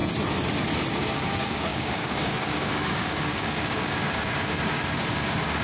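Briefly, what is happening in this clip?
Steady, even din of industrial sewing machines running, including a Yamato flatlock machine sewing the bottom hem of a T-shirt.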